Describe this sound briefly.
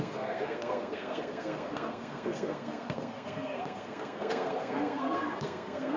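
Several people talking over one another, with a few sharp ball-hit smacks.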